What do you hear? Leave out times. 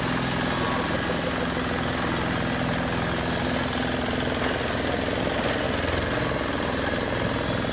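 Single-cylinder diesel engine running steadily and fast, driving a compost shredder, with a hard rhythmic knocking beat and the whir and rattle of the shredder.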